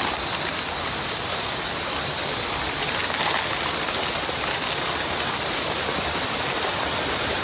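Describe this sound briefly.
Steady chorus of insects, a shrill high-pitched drone in several bands that carries on without a break.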